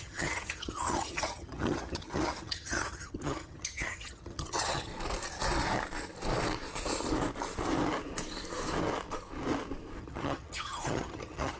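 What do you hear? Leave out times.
A person biting and chewing mouthfuls of shaved ice: a continuous run of crisp crunches.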